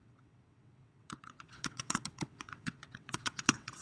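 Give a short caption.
Typing on a computer keyboard.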